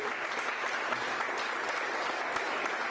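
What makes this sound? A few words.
applause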